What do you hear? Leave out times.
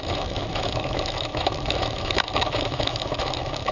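Mountain bike riding fast down a dirt trail: steady knobby-tyre rumble on dirt, broken by sharp knocks and rattles from the bike going over bumps.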